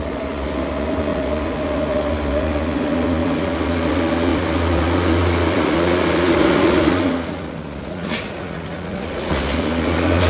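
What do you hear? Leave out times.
LNG-fuelled side-loading garbage truck's engine pulling under load, its pitch climbing steadily.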